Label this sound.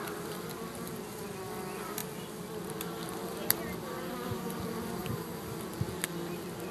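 honeybees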